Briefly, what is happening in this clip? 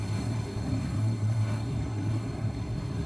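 A spatula stirring and scraping in a cooking pan, with a few sharp metal clinks against the pan, over the steady low hum of a kitchen fan.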